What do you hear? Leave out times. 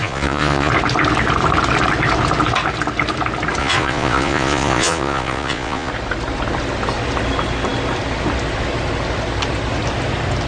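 Fish in coconut-milk sauce simmering in a pan, a steady bubbling over a low hum, with a few sharp clicks.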